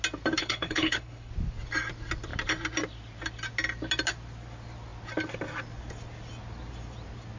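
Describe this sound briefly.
Steel spanners clinking and tapping irregularly against the cooling-fan hub of a Land Rover Defender TD5 engine as the special TD5 fan spanners are fitted to undo the fan.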